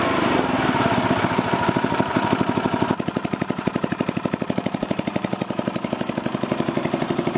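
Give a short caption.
Briggs & Stratton 5 HP single-cylinder engine on a roto-tiller running steadily on its new fuel tank.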